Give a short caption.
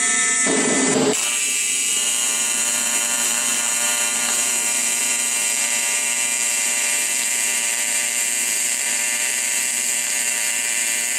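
AC TIG welding arc on aluminum at about 148 amps, giving a steady, high electrical buzz as a horizontal fillet weld is run.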